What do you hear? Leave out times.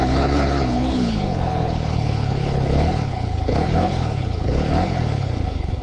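Yamaha R15's single-cylinder engine running while ridden.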